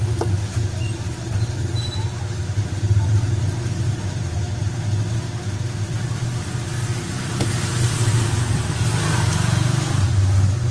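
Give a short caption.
Low, steady rumble of a motor vehicle engine running, swelling and easing a little.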